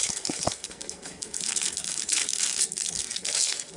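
Popsicle packaging crinkling and crackling as it is handled and opened, with irregular sharp crackles and a few clicks in the first second.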